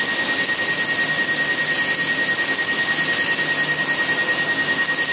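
Steady rush of air from a hose held at the skin beside a Picostar picosecond laser handpiece, with a thin high whine and a rapid, regular ticking of laser pulses as the tattoo is being treated.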